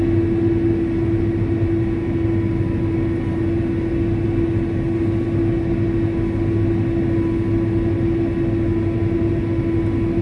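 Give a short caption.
Steady drone of a farm sprayer's engine and drivetrain heard from inside its enclosed cab, with a strong constant hum.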